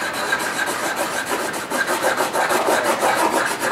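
Coloured pencil shading on paper: faint, rapid back-and-forth strokes of the lead rubbing across the sheet, growing a little louder and denser about halfway through.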